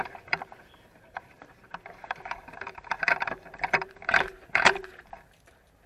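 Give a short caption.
Handling noise from a phone camera being moved around by hand.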